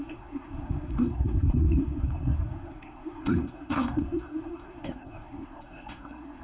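A hand mixing rice with dal and curry on a steel plate: soft squishing and scraping, with several sharp clinks against the metal, the two loudest about half a second apart near the middle. A faint steady hum runs underneath.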